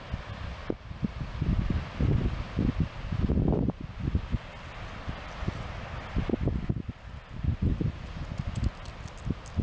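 Wind buffeting a camera microphone outdoors in irregular gusts: a low rumble that swells and drops over a steady rushing hiss.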